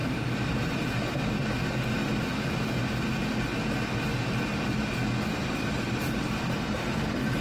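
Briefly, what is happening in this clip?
Steady background hum and hiss of the room, with no distinct sounds standing out.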